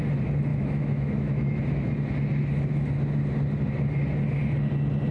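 Steady running noise of a Tokaido Shinkansen at speed, heard inside the passenger car: a constant low hum with a faint high whine over it.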